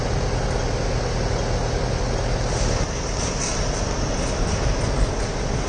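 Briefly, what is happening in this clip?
Steady low hum of idling engines on a city street, from the truck-mounted boom lifts and traffic.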